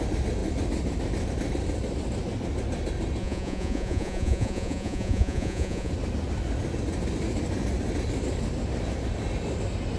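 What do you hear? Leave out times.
Loaded trash train of blue container cars rolling steadily past: a continuous rumble of steel wheels on rail.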